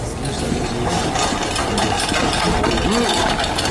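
A rapid rattling clatter that builds and grows louder, over low murmuring men's voices.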